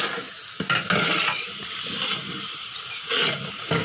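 Long metal ladle stirring curry in a large aluminium pot, scraping along the pot in several short strokes, with a couple about a second in and more near the end.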